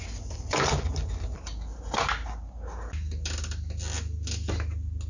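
Two sharp plastic clicks about a second and a half apart, with a few fainter ticks, as a quick-release clamp on a plastic air-intake hose is worked free by hand, over a low steady hum.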